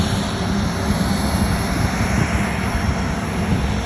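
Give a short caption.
Twin Williams FJ44 turbofans of a Cessna Citation CJ2+ business jet at taxi power, heard close up: a loud steady rush with a high jet whine over it, the whine shifting in pitch as the jet goes past.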